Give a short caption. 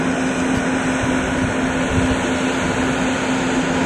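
A steady mechanical hum, one constant low tone over an even hiss.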